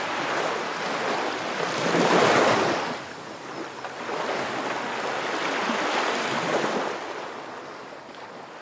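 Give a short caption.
Ocean waves.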